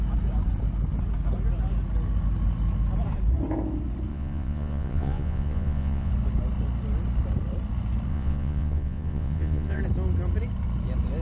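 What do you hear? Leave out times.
McLaren twin-turbo V8 idling.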